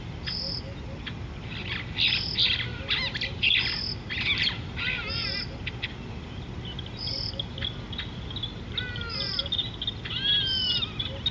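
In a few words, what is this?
bird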